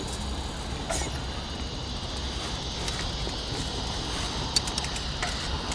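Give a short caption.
Riding a fat-tyre bicycle along a road: steady wind and road noise, with scattered sharp rattles and clicks from the bike and its load.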